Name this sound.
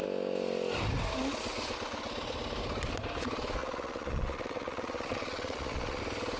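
dirt bike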